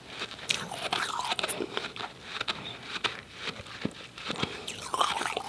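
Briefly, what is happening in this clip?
Close-miked chewing of powdery refrozen ice: a dense run of crisp crunches, one after another.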